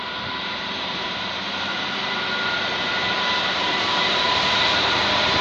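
Diesel locomotive passing close by, its engine running with a steady high whine, growing louder as it draws nearer.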